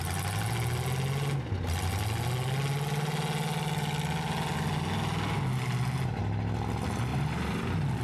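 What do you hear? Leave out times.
Engines of several full-size demolition-derby pickup trucks revving up and down, their pitch rising and falling in repeated sweeps as the trucks drive and ram one another.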